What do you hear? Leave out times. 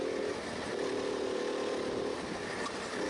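Go-kart engine running hard from the driver's seat, its pitch rising along the straights and dropping briefly into each corner, many times over.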